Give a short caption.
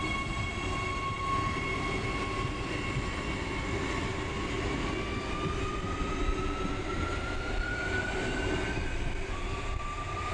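Adelaide Metro 4000-class electric train pulling away, its traction motors whining and stepping up in pitch several times over a low rumble as it gathers speed.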